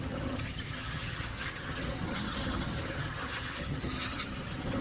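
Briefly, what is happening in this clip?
Kitchen sink sprayer showering cold water over smoked sausages on a wire rack in a stainless steel sink.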